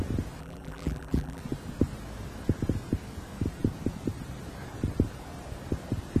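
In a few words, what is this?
microphone thumps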